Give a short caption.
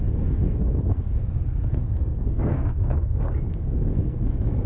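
Heavy wind buffeting the microphone of a camera on a bicycle moving fast downhill, a steady loud low rumble.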